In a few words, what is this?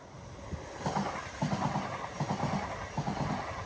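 train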